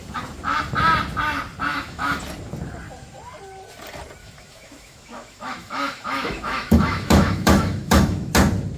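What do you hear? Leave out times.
Farmyard ducks quacking at intervals.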